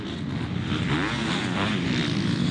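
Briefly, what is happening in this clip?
Motocross dirt bike engine revving hard, its pitch climbing and dropping again and again as the throttle opens and closes.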